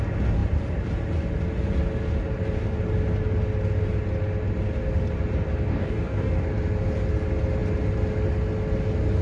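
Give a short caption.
Steady engine and road noise inside a moving car's cabin, with a constant low drone and an even tone.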